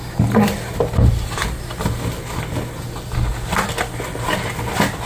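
Cardboard album packaging handled by hand: a few light knocks and scrapes as a tight-fitting piece is worked out of its box, with one thump about a second in.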